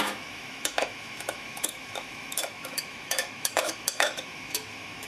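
Thin metal scraper clicking and scraping against a delta 3D printer's glass bed as it prises a freshly printed part loose: a string of irregular sharp clicks and short scrapes.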